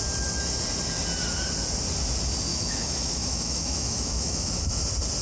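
Steady high-pitched chirring of insects, over a low rumble with a couple of soft bumps near the end.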